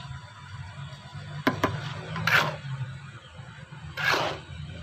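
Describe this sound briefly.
Trowel and wooden float working wet cement mortar in a jali mold: several light taps.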